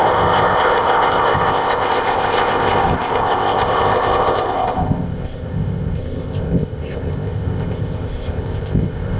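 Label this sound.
anchor windlass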